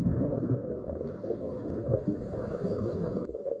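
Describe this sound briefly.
Underwater noise picked up by a diving camera: a loud, steady low rumbling and gurgling.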